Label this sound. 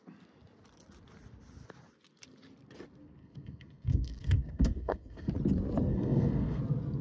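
sliding door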